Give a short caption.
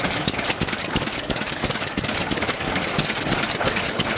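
Several vintage hopper-cooled stationary engines running together, their firing beats overlapping into a steady, dense rhythm.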